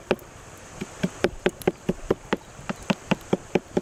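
Cleaver chopping fresh herbs on a wooden cutting board: sharp knocks of the blade on the wood, two near the start, then a fast run of about four to five chops a second from about a second in.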